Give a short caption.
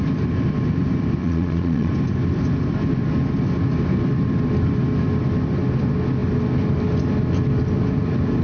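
Inside the cabin of an Airbus A350-900 taxiing.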